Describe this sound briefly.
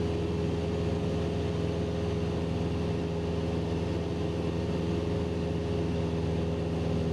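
Cessna 172's piston engine and propeller running at a steady power setting in flight, heard inside the cabin as a constant drone with a steady hum over a rushing noise.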